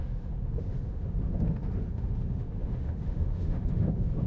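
Car driving along a rough gravel road, heard from inside the cabin: a steady low rumble of tyres and engine.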